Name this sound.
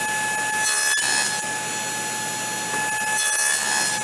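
table saw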